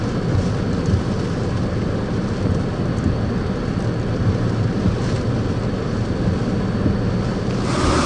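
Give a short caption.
Hurricane wind and heavy rain blowing hard, with storm-surge waves washing through.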